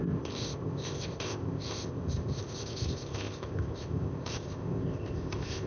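Stampin' Blends marker tip drawing short strokes across cardstock: a series of faint, irregular scratchy strokes as the books in a stamped image are coloured in line by line.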